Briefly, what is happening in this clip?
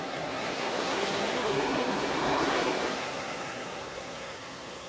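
Small waves breaking on a sandy beach and washing up the shore.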